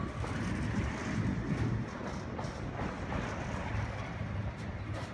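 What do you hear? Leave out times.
Container wagons of a freight train rolling past close by: a steady rumble of steel wheels on the rails, with scattered clicks as the wheels run over the track.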